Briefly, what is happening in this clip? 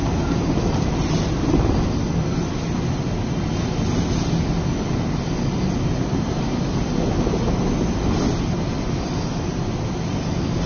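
Steady mechanical drone of a CLM S.feed-M manual feeder with vacuum suction and its flatwork ironer line running.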